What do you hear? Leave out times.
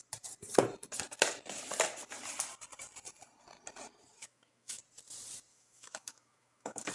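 Plastic DVD and Blu-ray cases handled on a wooden table: irregular clacks, taps and scraping as they are picked up, slid and set down, with several louder clacks.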